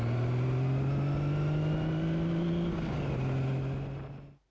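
Kawasaki Z1 air-cooled inline-four motorcycle engine running under way. Its pitch rises slowly, dips a little about three seconds in, and the sound fades out near the end.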